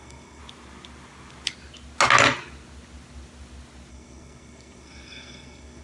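A few faint ticks, then a short, sharp clatter of clicks about two seconds in from a plastic butane utility lighter being handled while an incense stick is lit.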